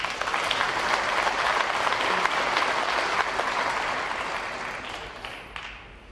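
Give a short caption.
Audience applauding.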